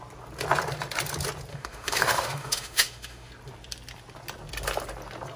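Live land crabs rustling and clattering in a plastic bucket as kitchen tongs grab them, their shells and the tongs knocking together in a few scraping bursts with a sharp click about three seconds in.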